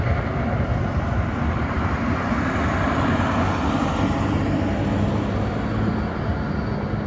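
A car driving past close by, its tyre and engine noise swelling to a peak about halfway through and then fading. A steady low rumble of city traffic lies underneath.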